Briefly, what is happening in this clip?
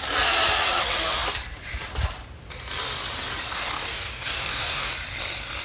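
3D-printed RC snowmobile driven by a 3380kv 2958 brushless motor on a 2S LiPo, its motor and track drive whirring in repeated surges as the throttle is opened and eased off. There are a few sharp knocks along the way.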